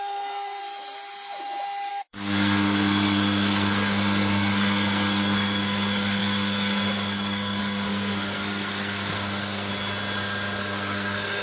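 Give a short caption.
A CNC milling machine's spindle and end mill cutting aluminium: a steady machine whine with cutting noise, with a compressed-air blow gun used at the cutter to clear chips.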